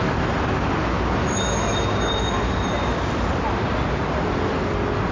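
Steady road traffic noise from passing vehicles, with a faint high thin tone for a second or so midway.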